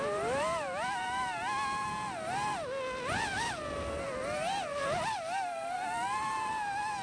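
Small multirotor drone's electric motors and propellers whining, the pitch swooping up and down constantly as the throttle changes.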